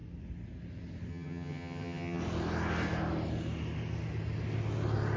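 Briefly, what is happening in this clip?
A passing motor vehicle.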